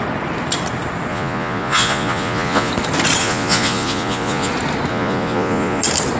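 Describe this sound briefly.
Irregular sharp metallic clicks and jangling from a tree climber's harness hardware and lanyard as he climbs a pine trunk on spurs.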